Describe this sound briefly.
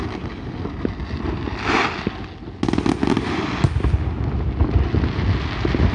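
Aerial fireworks going off in a dense barrage.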